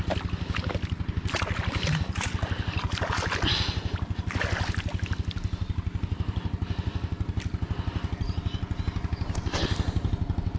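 A small engine runs steadily with a fast, even beat. Over it comes irregular sloshing and splashing of feet and hands in shallow muddy water.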